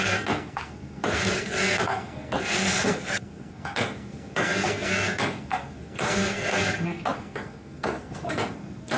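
Plastic table-tennis ball repeatedly clicking off the table and off the robot arm's paddle in a rally, a string of sharp pings at irregular intervals.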